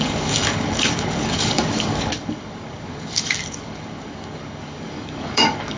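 Close-up eating sounds: soft chewing of okonomiyaki and light clicks of wooden chopsticks against a ceramic bowl and plate. About five seconds in, a single sharp knock as the glass mug is taken from the table.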